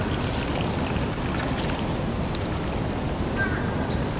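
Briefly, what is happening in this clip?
Mallards dabbling for food in shallow water: faint soft splashing and sifting of bills in the water. Several short, high, falling chirps from small birds cut in through it.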